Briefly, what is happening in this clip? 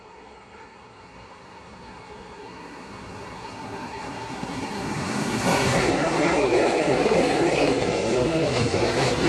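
Freight train of tank wagons hauled by a TRAXX electric locomotive approaching and passing.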